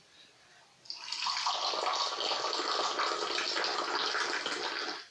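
Moroccan mint tea poured from a teapot held high into a glass: a steady splashing stream that starts about a second in and stops shortly before the end.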